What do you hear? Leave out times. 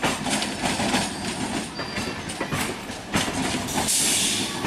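Electric multiple unit suburban train passing close at speed.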